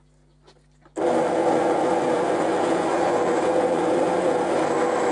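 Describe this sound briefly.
A few light clicks of handled metal tools.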